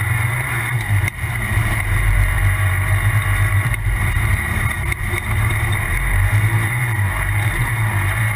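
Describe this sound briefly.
Polaris RZR Turbo side-by-side's turbocharged engine running hard under throttle, its note swelling and easing as the throttle changes, with a few short dips.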